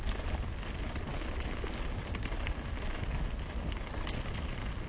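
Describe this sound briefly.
Wind buffeting a helmet-mounted camera's microphone as a mountain bike rides down a stony gravel trail, a steady low rumble with the crunch and rattle of tyres and bike over loose stones.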